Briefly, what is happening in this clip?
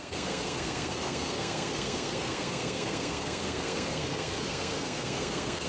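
Waterfall rushing.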